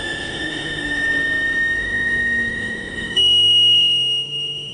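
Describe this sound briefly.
CNC lathe tool screeching as it machines a pre-hardened 4140 steel head stud: a loud, high-pitched squeal whose pitch creeps slowly upward.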